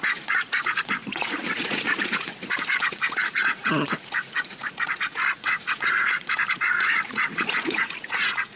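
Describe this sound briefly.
A small flock of domestic ducks (Pekin, Welsh Harlequin, Cayuga) chattering with soft, rapid quacks, in runs with short pauses.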